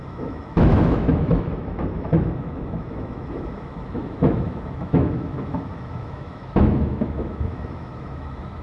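Aerial firework shells bursting: a series of deep booms, each trailing off in a rolling echo. The loudest come about half a second in and again about six and a half seconds in, with smaller bangs between.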